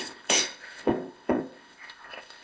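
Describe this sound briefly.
Cutlery clinking and knocking against plates and dishes at a meal: a string of separate sharp clinks at uneven intervals, some with a brief ring.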